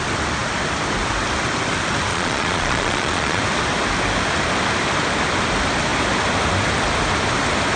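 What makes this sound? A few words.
creek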